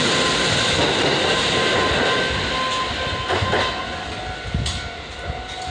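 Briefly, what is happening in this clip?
Kintetsu electric train at the station.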